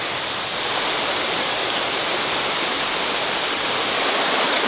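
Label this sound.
river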